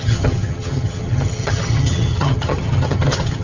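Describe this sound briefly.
Plastic shrink wrap crinkling and tearing as a sealed cardboard box of trading cards is unwrapped and turned over in the hands.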